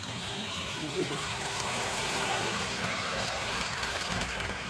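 Steady background din that swells a little in the middle, with faint distant voices.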